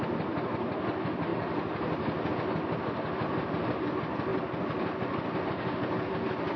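Steam traction engine running, a steady dense mechanical clatter and hiss with no break.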